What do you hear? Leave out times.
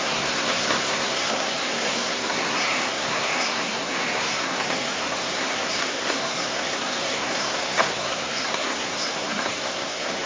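Steady rain falling on garden foliage, with many individual drops pattering and ticking.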